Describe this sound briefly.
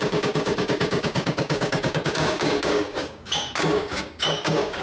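Hand tools working on a rusty steel box lock as it is taken apart.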